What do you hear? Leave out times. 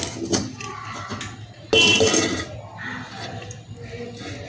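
Metal utensils clinking and knocking against a steel cooking pot: several short, sharp knocks.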